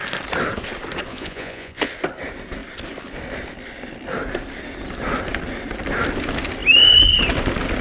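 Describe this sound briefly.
E-mountain bike (Cube Stereo Hybrid) descending a dirt trail at race speed: steady tyre roar on loose dirt, with the frame and parts rattling and knocking over roots and rocks.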